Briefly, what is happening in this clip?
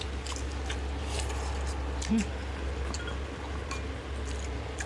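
Close-up eating sounds: chewing and lip-smacking with scattered small clicks, as two people eat boiled pork knuckles and fried hairtail by hand. A few short vocal sounds come from the eaters.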